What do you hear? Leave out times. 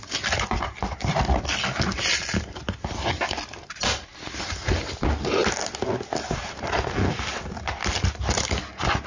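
Brown packing tape and cardboard being peeled and ripped off a heavily taped cardboard box by hand, in irregular tearing rips and rustling.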